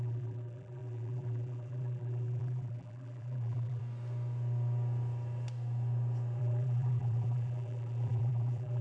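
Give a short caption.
Benchtop lab blender with a rotating stainless steel vessel.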